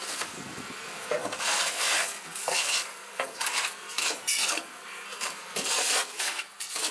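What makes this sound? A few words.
plasma cutter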